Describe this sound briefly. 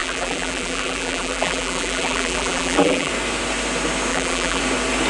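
A loud, steady hiss with a hum of several steady tones under it, growing slightly louder.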